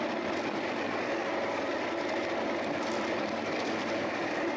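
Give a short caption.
Off-road motorcycle engine running steadily while riding, with no pause in its sound.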